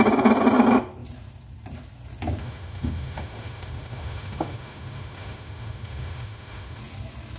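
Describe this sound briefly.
Egg fried rice frying in a wok.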